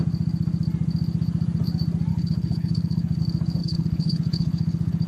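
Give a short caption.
A small engine running steadily with a fast, even throb, and a thin high whine running above it.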